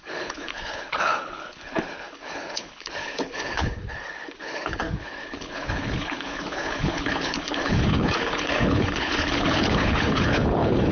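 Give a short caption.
Specialized Rockhopper 29er mountain bike riding a dirt trail, heard through a GoPro's microphone: tyre noise, clicks and rattles of the bike over the ground, and wind buffeting the microphone.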